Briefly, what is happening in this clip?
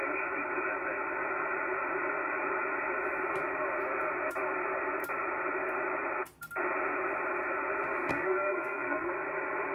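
Kenwood HF transceiver's receiver audio on the 75-meter band.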